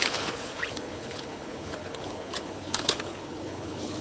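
Light scattered clicks and rustles of gloved hands handling camp gear, over a steady distant drone of chainsaws and trains.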